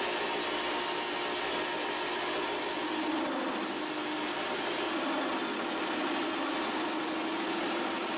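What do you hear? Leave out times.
Grizzly G0602 metal lathe starting up and running steadily under power with a loud mechanical whine.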